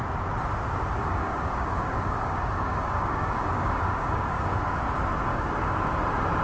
I decided to capture the natural sound of a morning in Amherstburg. I chose to record in the middle of a field to eliminate artificial sound from people.